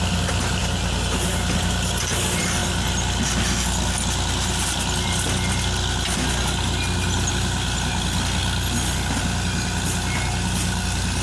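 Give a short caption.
Small passenger train pulling slowly away, its locomotive running with a steady low rumble.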